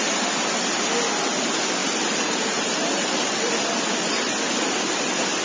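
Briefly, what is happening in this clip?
Rows of fountain jets splashing in a steady rush of water.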